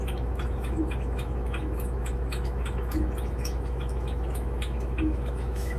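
Two cats eating from ceramic bowls: faint, irregular clicks of chewing and licking, over a faint steady hum. One louder, brief noise near the end.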